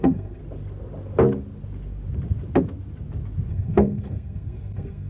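Boatyard workers' rhythmic work chant: four short shouted calls, about one every second and a quarter, timing a gang's heave as they lever a heavy hardwood plank into place. Underneath is the steady low hum of an old reel-to-reel tape recording.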